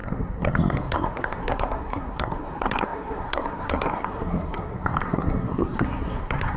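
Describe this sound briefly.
Aerial fireworks bursting: a long, irregular series of sharp bangs and pops, some single and some in quick clusters of two or three, over a steady background rumble.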